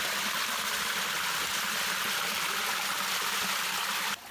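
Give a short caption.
Small forest stream running steadily over rocks.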